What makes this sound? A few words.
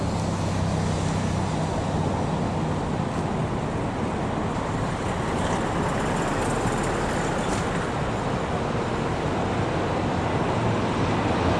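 turboprop aircraft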